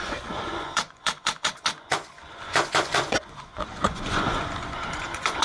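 Airsoft rifle firing single shots in quick strings, each a sharp mechanical clack: a run of about a dozen over a couple of seconds, a pause, then another string near the end.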